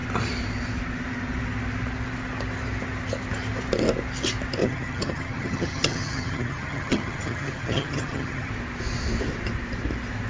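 Small clicks and rattles of a drone flight controller and carbon-fibre frame being handled on a table, bunched in the middle of the stretch, over a steady low hum. A faint steady tone in the hum stops about six and a half seconds in.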